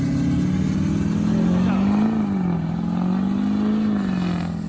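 Pickup truck doing a burnout: the engine is held at high revs, its pitch rising and falling twice, over a steady hiss from the spinning rear tires.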